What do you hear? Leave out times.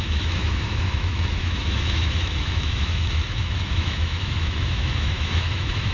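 Ducati Multistrada motorcycle under way at a steady pace: the engine runs continuously under a heavy, even rush of wind and road noise on the onboard microphone.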